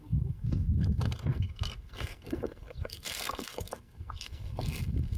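Handling noise close to the microphone: irregular clicks, light knocks and dull bumps of things being picked up and set down.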